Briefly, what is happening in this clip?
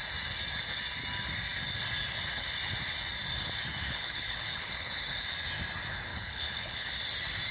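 Freight train of open gondola wagons rolling past steadily.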